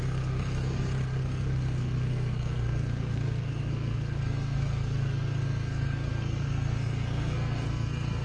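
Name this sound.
ATV engine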